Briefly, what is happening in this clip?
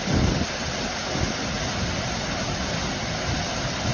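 Small, low waterfall: several streams of water spilling over a rock ledge and splashing into a shallow pool, a steady, even rush of water.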